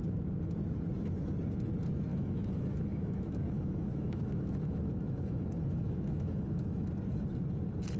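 Steady low rumble inside the passenger cabin of an Airbus A310-300, the engines and airflow running evenly with no change in level.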